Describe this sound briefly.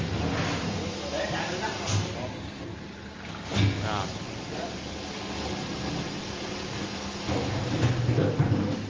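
Water pouring from the nozzle of an automatic bottle-filling machine into a 20-litre plastic water bottle, over a steady low machine hum, with a few knocks of the plastic bottles being handled on the steel roller conveyor.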